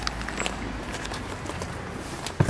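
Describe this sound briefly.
Steady background noise with a few knocks and clicks from a handheld camera being moved and handled.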